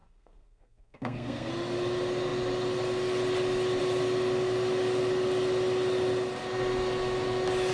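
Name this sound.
vacuum cleaner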